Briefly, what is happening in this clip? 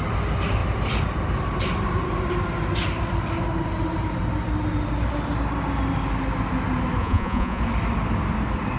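MTR M-Train electric multiple unit running through a tunnel, heard from inside the car: a heavy rumble with scattered clicks from the wheels and track, and a traction motor whine that falls steadily in pitch as the train slows.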